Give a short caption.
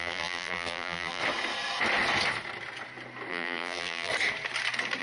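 Rear-loader garbage truck's packer working trash in the hopper, with clattering, cracking and crunching of refuse. A humming whine rises in pitch several times as the packing mechanism runs.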